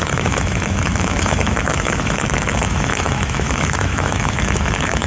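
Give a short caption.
Steady rain falling on the ground and on the pond, with many separate drop hits heard close by.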